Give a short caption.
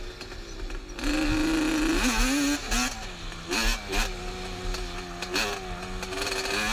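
Yamaha Banshee ATV's two-stroke twin engine running under load while riding. Its pitch climbs and drops again and again as the throttle is worked.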